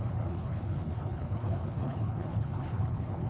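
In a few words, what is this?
hum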